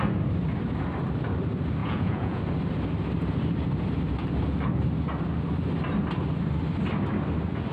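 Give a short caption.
Diesel engine of an Isuzu NQR 71 medium bus running as the bus pulls away at low speed, a steady low hum with a few short knocks mixed in.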